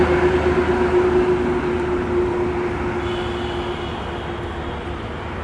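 Diesel locomotive engine running steadily, fading away as the train draws off into the distance.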